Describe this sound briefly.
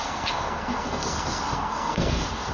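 Several short knocks and thumps over a steady background hiss.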